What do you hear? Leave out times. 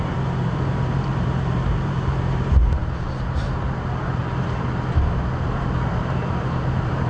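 Steady street noise at night, with a constant low hum running underneath.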